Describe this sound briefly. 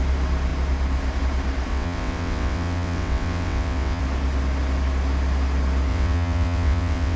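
The trawler's twin diesel engines running steadily under way, a strong low drone with the rush of the wake behind it. The engines are being run under load to test the starboard turbocharger after a clogged air intake and loose clamps were fixed.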